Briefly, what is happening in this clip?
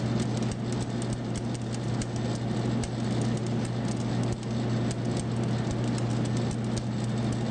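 Vibratory feeder humming steadily as it feeds wheat kernels, with a dense, continuous patter of small ticks and rattles from the kernels in the feeder.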